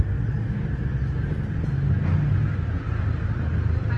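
A low, steady rumble with a brief knock right at the start.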